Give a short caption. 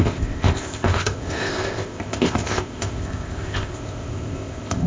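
Scattered clicks and knocks over a low hum.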